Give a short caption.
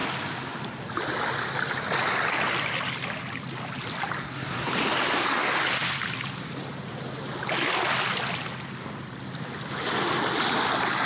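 Small waves lapping on a pebble shore.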